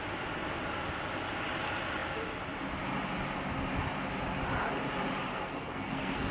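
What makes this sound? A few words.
machinery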